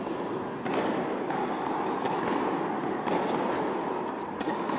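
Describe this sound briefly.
Tennis rally in a large indoor hall.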